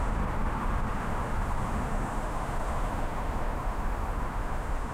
Soundscapes > Urban
AMBInsc Bow-winged grasshoppers on a hill by the busy roads, Karlskrona, Sweden
Recorded 10:24 16/08/25 In a dry grassy field on top of the Blåport hill on a summer day. While cars from a highway and road drive by lots of bow-winged grasshoppers are heard, competing with the traffic in loudness. Also a pigeon, and a nearby flagpole is heard at the end. Zoom H5 recorder, track length cut otherwise unedited.
Daytime, Hill, Bow-winged, Road, Field, Stridulating, Grasshopper, Traffic, Town, Summer, Grass, Cars, Field-Recording, Pigeon